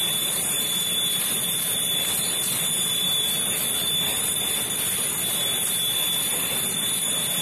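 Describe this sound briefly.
Hand trowel scraping and stirring soil and rice husks in a planting hole.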